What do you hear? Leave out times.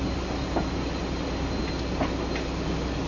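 Steam-hauled passenger train in motion, heard from a carriage window: a steady running rumble and rush, with a few sharp clicks from the wheels crossing rail joints.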